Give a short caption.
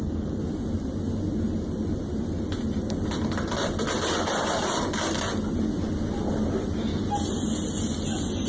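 Steady low room noise while the air of a manual blood pressure cuff is slowly let out.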